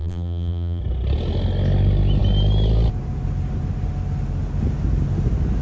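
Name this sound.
boat engine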